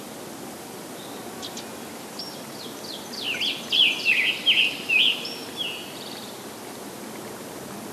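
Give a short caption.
Spring woodland birdsong: a scarlet tanager and common yellowthroats singing, with a distant eastern towhee and ovenbird among other birds.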